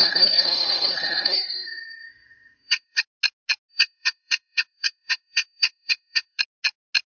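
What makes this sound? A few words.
alarm clock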